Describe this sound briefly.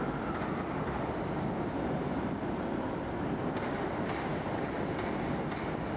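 Passenger multiple-unit trains, a Class 314 electric and a Class 156 diesel, running slowly along the platforms with a steady rumble and wheels clicking over rail joints.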